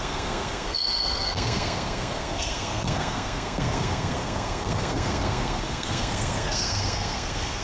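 Sneakers squeaking on a wooden gym floor several times, with a few scattered dull thuds from play on the court.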